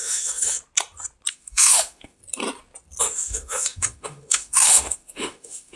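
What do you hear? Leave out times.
A man chewing and crunching food close to a clip-on microphone: wet mouth sounds broken by many short, irregular crunches.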